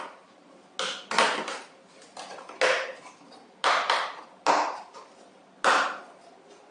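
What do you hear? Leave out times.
Hollow plastic tricycle body shell knocking and clacking as it is handled and pressed onto its base by hand: a series of sharp, irregularly spaced knocks.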